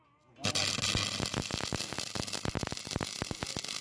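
Stick-welding arc from an E-6013 rod, struck about half a second in, then burning with a steady frying hiss full of rapid, irregular crackles and pops.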